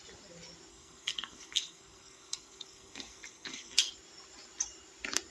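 Someone eating grapes: faint chewing and a few scattered mouth clicks, over a faint steady hum.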